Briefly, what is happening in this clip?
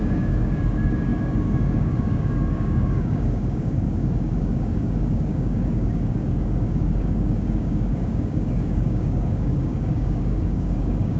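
Steady cabin roar of a Boeing 737 in its climb after takeoff, heard at a window seat over the wing: engine and rushing-air noise as a deep, even rumble.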